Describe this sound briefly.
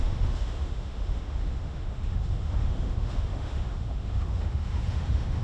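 Wind buffeting the microphone as a low rumble over the steady rush of water along the hull of a sailboat under way.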